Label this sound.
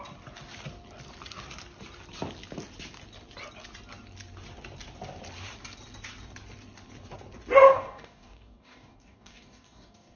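dog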